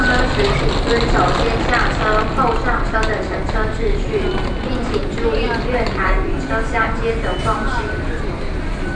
Taipei, Taiwan - Return home
Traditional New Year, A lot of people ready to go home, Taipei Main Station, MRT station entrances, Messages broadcast station, Zoom H4n+ Soundman OKM II
中正區 (Zhongzheng), 台北市 (Taipei City), 中華民國, 30 January 2014, 18:34